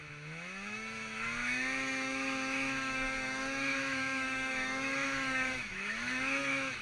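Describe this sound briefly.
Polaris mountain snowmobile's two-stroke engine running under the rider.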